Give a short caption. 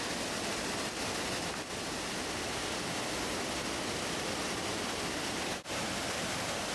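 Treated wastewater rushing and churning through the plant's outfall channel as it is discharged: a steady, loud rush of water.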